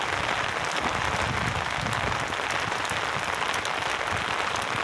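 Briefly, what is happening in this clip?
Rain falling on a wet paved street, an even hissing patter.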